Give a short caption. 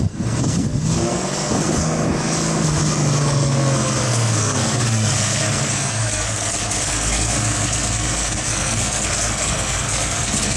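Chevelle SS V8 engine.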